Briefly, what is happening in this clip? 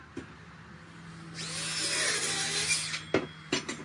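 Power saw cutting pink pine framing timber into short blocks.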